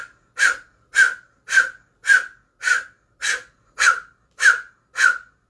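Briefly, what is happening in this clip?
Powerful breath of fire through an O-shaped mouth.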